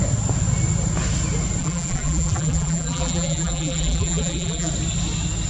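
Insects buzzing in the background: a steady high whine, joined about two and a half seconds in by a second, lower buzzing chorus, over a low rumble.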